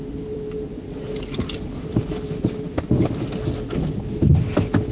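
Small clicks and rustles of a key fob being handled and put down inside a car cabin, over a faint steady hum. A few sharper clicks come close together near the end.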